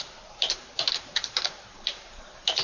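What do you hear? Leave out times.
Computer keyboard typing, faint and irregular: short key clicks, sometimes in quick runs, as a web address is typed in.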